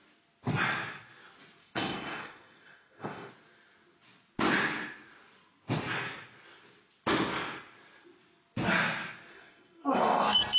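Spider mountain climbers on a rubber gym floor: a thump of effort about every second and a half. Near the end an interval timer gives a few short, loud, high beeps marking the end of the work interval.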